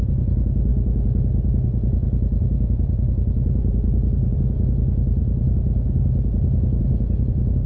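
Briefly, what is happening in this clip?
Side-by-side UTV engine idling steadily close by, a constant low rumble with no revving.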